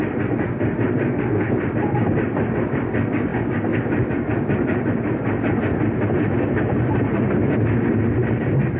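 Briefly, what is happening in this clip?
Pennsylvania Railroad K4s steam locomotive and its passenger train passing at speed.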